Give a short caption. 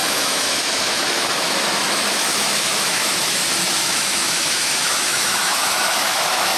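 Claas Lexion 770 combine harvester running while its unloading auger pours maize into a trailer beside a JCB Fastrac tractor.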